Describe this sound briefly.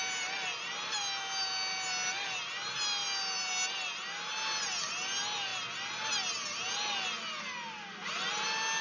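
Makita DHS900 36 V brushless cordless circular saw cutting wood in repeated passes. Its motor pitch repeatedly sags and recovers.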